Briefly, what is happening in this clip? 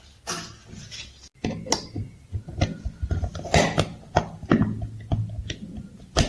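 Small steel parts of a Tokarev TT-33 pistol being handled and fitted into the frame with a hand tool: scattered sharp metallic clicks and light taps.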